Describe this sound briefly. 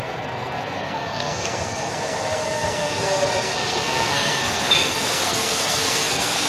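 A Coradia Meridian ETR 245 electric train running into an underground station. Its steady rumbling hiss grows louder as it nears.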